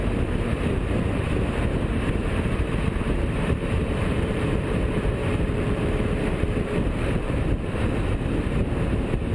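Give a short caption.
Ferrari 348 GTS cruising steadily, heard through a camera mounted low on the outside of the body beside a wheel: a loud, even rush of wind and tyre noise with the V8 engine running beneath it.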